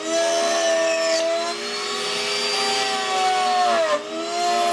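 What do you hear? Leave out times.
Router in a router table running as a wooden gear is fed past the bit against a template, cutting the gear teeth.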